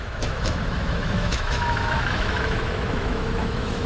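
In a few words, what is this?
vehicle horn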